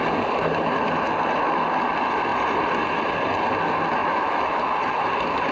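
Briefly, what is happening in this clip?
Steady rolling noise of a model railway coach running along the track, heard from a camera riding on the coach.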